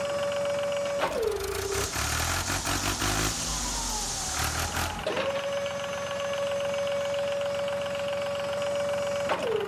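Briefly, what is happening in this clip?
Tractor engine sounds.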